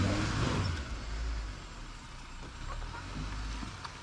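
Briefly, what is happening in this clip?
Jeep Gladiator's engine running at low revs as it crawls through deep mud ruts, with its pitch stepping up and down.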